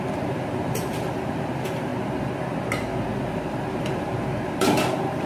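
Metal tongs clinking against the air fryer basket and a plate as pieces of fried pork belly are lifted out, a few scattered light clicks. About four and a half seconds in there is one louder clack with a short ring as the tongs are set down on the basket rim.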